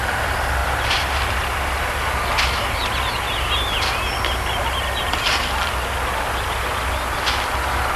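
Open-field ambience: a steady low rumble under a faint hiss, with soft knocks about every second and a half and a few faint bird chirps near the middle.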